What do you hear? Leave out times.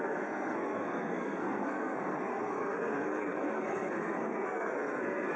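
Street ambience at a busy pedestrian crossing: a steady wash of crowd voices and traffic noise.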